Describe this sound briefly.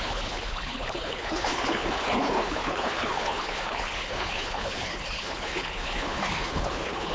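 Steady rush of sea water, waves and current washing at the shore, an even noise with no clear pattern.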